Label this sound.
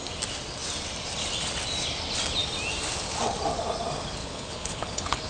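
songbird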